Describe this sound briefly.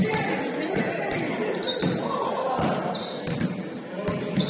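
Basketball being dribbled on a hardwood court in a gym with an echo, with repeated bounces and indistinct calls and shouts from players.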